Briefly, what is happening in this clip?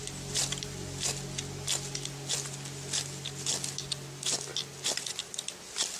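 Ferrocerium rod being struck with a striker to light a dry-grass tinder nest.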